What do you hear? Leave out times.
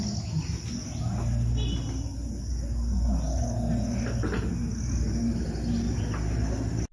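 Insects trilling steadily in the background.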